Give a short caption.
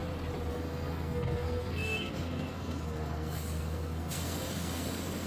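Cat 320D hydraulic excavator's diesel engine running steadily as it works, with a dump truck's engine running alongside.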